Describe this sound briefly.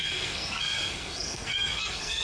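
Forest birds calling.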